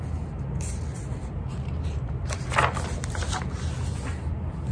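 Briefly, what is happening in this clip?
Pages of a hardcover picture book being turned and handled: a few soft paper rustles.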